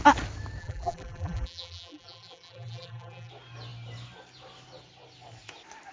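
Chickens clucking, with a low steady hum underneath. Louder for the first couple of seconds, then it drops to a quieter stretch of short repeated calls.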